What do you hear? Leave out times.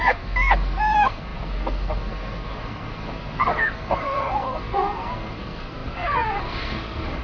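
Three-week-old Bichon Frise puppies whimpering.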